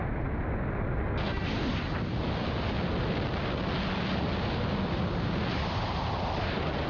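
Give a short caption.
Motorcycle riding on a road.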